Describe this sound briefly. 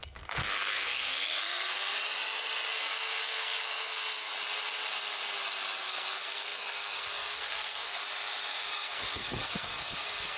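A 900-watt Fiolent angle grinder with a chainsaw attachment, its chain sawing through a thin tree trunk.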